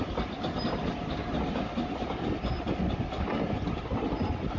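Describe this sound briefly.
Hunslet Austerity 0-6-0 saddle-tank steam locomotive working a train past.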